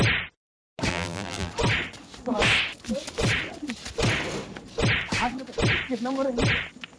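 Slap and punch hits landing in quick succession, about a dozen at roughly two a second, as a man is beaten.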